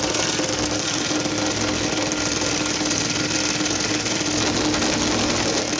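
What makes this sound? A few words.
engine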